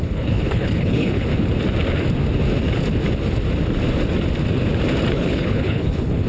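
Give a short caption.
Steady low rumbling wind noise on a helmet-mounted GoPro as a 2010 Cove Shocker downhill mountain bike rides fast down a dirt trail, mixed with the bike and tyres rattling over rough ground.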